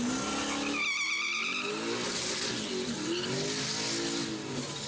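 Street drag car doing a burnout. The engine revs up and the rear tyres let out a high, wavering squeal for about a second. The engine then keeps revving up and down with the tyres spinning, easing off near the end.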